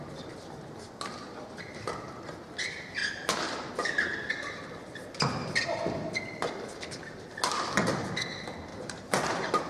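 Badminton hall background: scattered sharp knocks and thuds, short high squeaks, and voices, echoing in the large hall.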